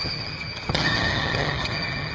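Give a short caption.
Badminton rackets striking a shuttlecock during a doubles rally.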